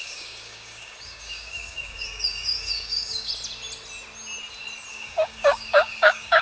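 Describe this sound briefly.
Wild turkey calling.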